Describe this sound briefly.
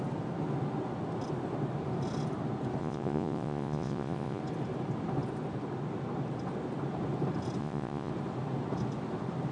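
Steady road noise of a car driving at speed, heard from inside the cabin.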